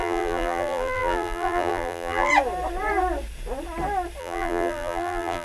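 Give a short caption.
A litter of three-day-old puppies whining and squealing at their mother's teats, many thin cries overlapping without a break.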